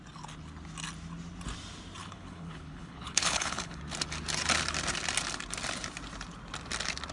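A chip loaded with burrito-bowl food being bitten and chewed close to the microphone. The loud crunching starts about three and a half seconds in and lasts a few seconds.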